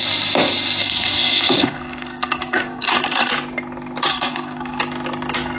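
Dansette Major record player at the end of a 45 rpm single: the hiss of the stylus in the run-out groove, with a sharp click about half a second in, stops after about two seconds. Then the autochanger mechanism clicks and clunks as the tone arm lifts and swings back to its rest, over the turntable motor's steady hum.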